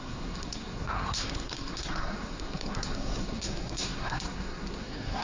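Natural mesquite lump charcoal burning in a chimney starter: the flames rush and crackle, with many sharp pops over a steady low rumble.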